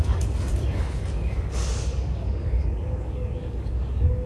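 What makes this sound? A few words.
horse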